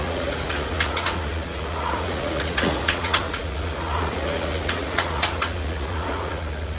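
Concept2 air-resistance rowing machine being rowed hard: the flywheel whooshes up on each drive, about one stroke every two seconds, with a few sharp clicks at each stroke, over a steady low hum.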